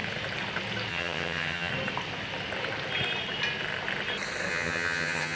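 Potato pakoras deep-frying in hot oil: a steady sizzle with scattered crackles and pops, one sharper pop a little after halfway.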